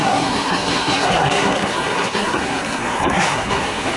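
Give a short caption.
JR West 287 series electric train moving along a station platform. Its motor whine rises steadily in pitch as it picks up speed, with repeated wheel clicks over rail joints.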